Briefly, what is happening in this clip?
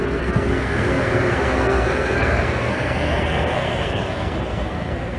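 Road traffic passing on a highway: a tour coach and other vehicles going by, a steady mix of engine drone and tyre noise.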